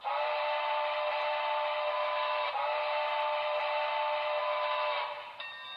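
Sound-equipped model steam locomotive (Broadway Limited Santa Fe Blue Goose 4-6-4, Paragon 4 sound system) blowing its chime steam whistle through its onboard speaker: two long blasts back to back, thin with no low end. Near the end it drops back to a quieter steady running sound.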